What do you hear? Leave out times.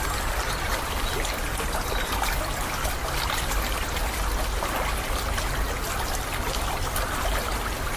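River water running and trickling over rocks, a steady, even rush of flowing water with a low rumble underneath.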